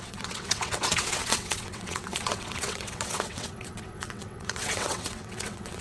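Plastic zip bags of diamond-painting drills crinkling and rustling as the binder pages holding them are flipped and handled, with many small irregular crackles.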